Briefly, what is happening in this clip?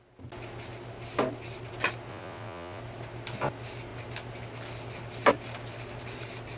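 Aerosol spray paint can hissing in short bursts, with scattered clicks and knocks, as a go-kart's steel tube frame is spray-painted.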